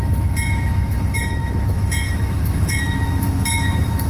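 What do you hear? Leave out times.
Amtrak GE P42DC diesel locomotive approaching and passing close by with a low engine and rail rumble.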